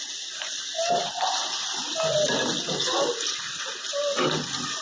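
Puris deep-frying in hot oil: a steady sizzle, with a few clicks of a wire skimmer touching the pan as it turns them.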